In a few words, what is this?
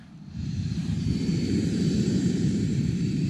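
gas stove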